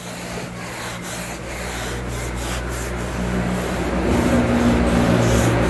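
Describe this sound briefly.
Cloth rag scrubbing back and forth along a long curved steel knife blade.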